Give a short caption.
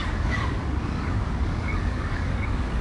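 Many birds calling and chattering outdoors over a steady background noise.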